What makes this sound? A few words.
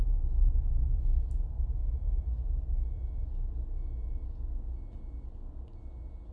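rumble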